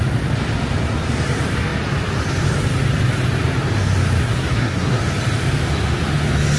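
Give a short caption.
Steady city street traffic noise: a continuous hum of passing vehicle engines and tyres, with no single vehicle standing out.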